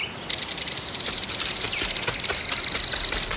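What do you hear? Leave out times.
Soft woodland ambience fading in.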